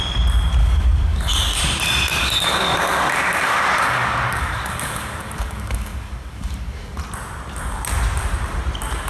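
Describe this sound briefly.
Table tennis ball clicking off bats and table.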